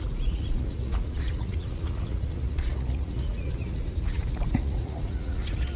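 Insects droning steadily in one high-pitched note over a low outdoor background, with a few faint ticks.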